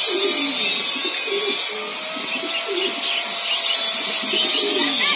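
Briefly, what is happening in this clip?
Pigeons cooing in low, repeated phrases, over a loud high hiss that switches on and off in long stretches and a faint steady tone that slowly wavers in pitch.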